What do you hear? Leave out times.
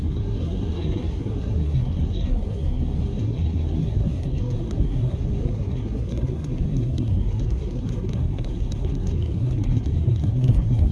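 Steady low rumble of a moving vehicle in city traffic, with horns tooting now and then.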